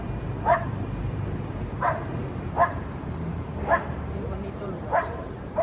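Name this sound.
dog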